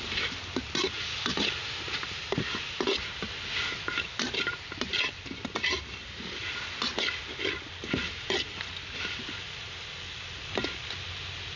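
Metal spatula scraping and clinking against a wok as geckos with chilies and herbs are stir-fried, over a steady sizzle of hot oil. The strokes come irregularly, easing off for a moment about nine and a half seconds in.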